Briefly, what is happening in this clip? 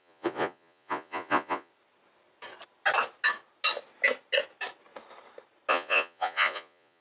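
Metal spoon clicking and clinking against a glass mixing bowl while scooping whipped egg white, in irregular clusters of short taps.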